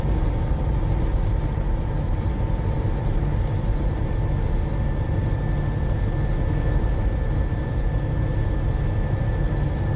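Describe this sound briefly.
Semi-truck's diesel engine and tyre noise heard from inside the cab while cruising at highway speed, a steady low rumble.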